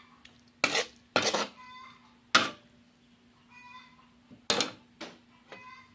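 A spatula scraping and knocking against a wok as stir-fried cabbage is turned: about five sharp strokes, unevenly spaced. Between them an animal gives short, high calls several times in the background.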